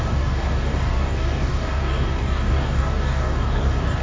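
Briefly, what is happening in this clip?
Helicopter in flight, heard inside the cabin: a loud, steady deep drone under a wash of noise, with thin high whine tones that come and go.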